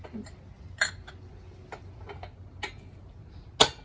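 A few sharp, separate metallic clicks and knocks as the air cannon's breech parts and aluminium sheet disc are handled and seated, the loudest near the end.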